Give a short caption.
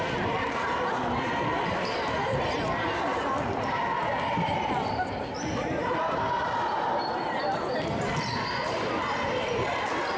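Basketball bouncing on a hardwood gym floor during play, with many short knocks and the steady chatter of spectators, echoing in a large gym.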